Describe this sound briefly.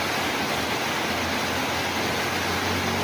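Heavy rain pouring down in a steady hiss.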